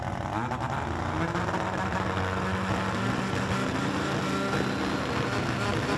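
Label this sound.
race car engine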